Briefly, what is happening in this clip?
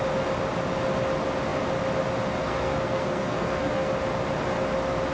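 Steady background hiss with a constant mid-pitched hum. No clicks or knocks from the hex-key work stand out.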